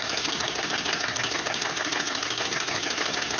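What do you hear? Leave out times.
Stuart triple expansion model steam engine running on steam: a fast, steady mechanical beat from its cranks, valve gear and exhaust, with steam hissing.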